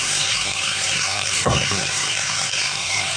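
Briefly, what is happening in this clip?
Electric dog grooming clippers running steadily, trimming a miniature schnauzer's fur under the ear.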